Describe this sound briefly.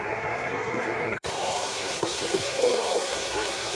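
Outdoor noise: a steady rumbling hiss with people talking faintly underneath, broken into several short clips that change abruptly at each cut.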